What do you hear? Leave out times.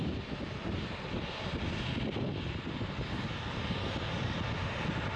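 Embraer E-Jet airliner's twin turbofan engines running loud as the jet rolls out and slows on the runway just after touchdown. A steady rushing noise with a flickering low rumble.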